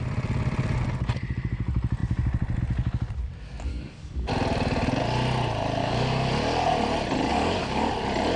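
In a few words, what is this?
dirt bike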